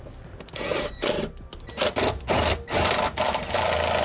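Cordless drill driving self-tapping screws into the floor to hold the brake actuator's mounting plate, run in short bursts starting about half a second in, then one longer run near the end.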